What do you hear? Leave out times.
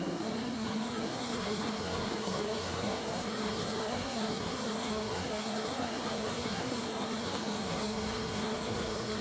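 Crane-hung vibratory pile hammer running steadily, a constant mechanical hum with a steady whine, as it sinks steel piles into the ground.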